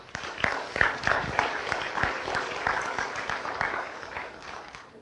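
Audience applauding. The clapping swells about a second in and tapers off near the end.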